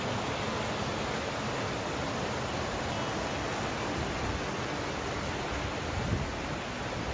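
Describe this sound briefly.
Rushing water of a rocky stream tumbling over stones, a steady dense rush without pause.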